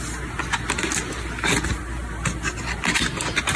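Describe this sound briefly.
A person eating close to the microphone: crunchy bites and chewing of lettuce wraps, with many short clicks scattered throughout.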